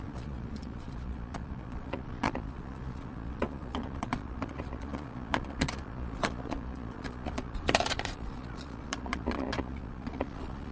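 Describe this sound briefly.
A key ring jangling, with scattered sharp clicks of the key blade and the shifter's plastic and metal, as a key is pushed into the shift-lock release slot of a 2015 Toyota Corolla's gear shifter to free it without power.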